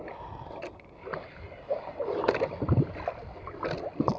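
Sea water lapping against a small outrigger boat, with scattered clicks and knocks from a spinning rod and reel being handled as a fish strikes.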